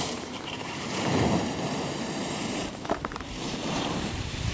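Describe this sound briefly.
Skis carving across groomed snow: a series of hissing swishes that swell and fade with each turn.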